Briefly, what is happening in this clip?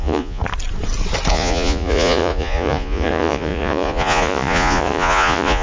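Close-miked crunching and chewing of crushed ice topped with passion fruit pulp, a continuous run of crackly crunches, with a metal spoon scraping and digging through the ice in a plastic container.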